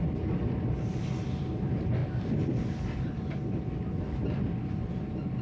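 Mugunghwa-ho passenger train running, heard from inside the carriage: a steady low rumble of wheels on rails with a few louder knocks.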